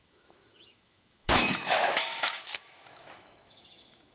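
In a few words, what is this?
handgun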